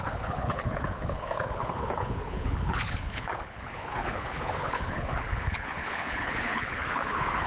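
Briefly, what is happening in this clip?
Skateboard wheels rolling on pavement, growing louder as the board approaches.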